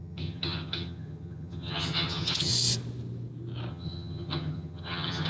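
Rustling, scratchy handling noises with a few sharp clicks, loudest about two to three seconds in, over a steady low hum.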